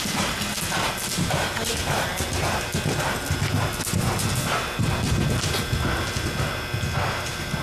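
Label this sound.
horse hooves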